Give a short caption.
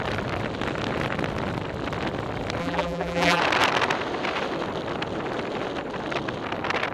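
Airflow rushing over the microphone in paraglider flight, a steady roar of wind noise that swells in several louder gusts.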